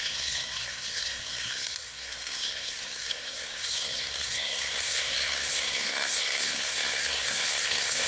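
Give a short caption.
Battery-powered toy steam locomotive running on plastic track, its small motor and gears giving a steady whirring rattle.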